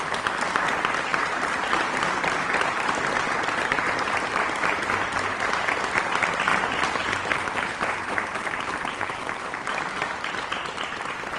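Audience applauding: dense, steady clapping that slowly dies down over the last few seconds.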